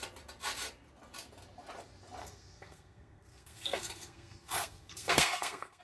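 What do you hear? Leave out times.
A brick paver scraping and clinking against the steel bed and blade of a manual lever paver splitter as it is set in place, with a few lighter knocks.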